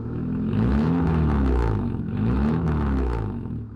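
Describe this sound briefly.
Small hatchback rally car engines revved at a stage start.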